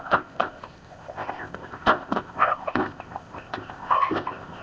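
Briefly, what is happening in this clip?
Chickens clucking, a string of short, irregular calls.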